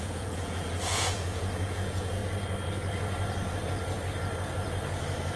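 Two CC 205 diesel-electric locomotives running with a steady low engine drone as they pull a coal train slowly forward. A short hiss comes about a second in.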